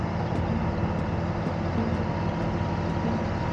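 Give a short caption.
An engine idling steadily: a low, even drone that does not change.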